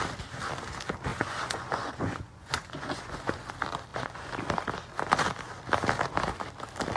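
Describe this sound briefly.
Crinkling and rustling of a plastic shopping bag stuffed with newspaper as it is handled and duct-taped shut. It comes as irregular small crackles and clicks.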